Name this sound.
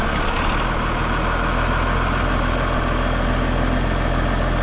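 tractor engine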